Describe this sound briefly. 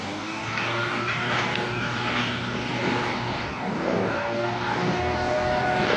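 A steady engine drone whose pitch shifts slightly.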